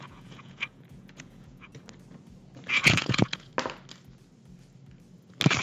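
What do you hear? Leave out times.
Handling noise on a desk.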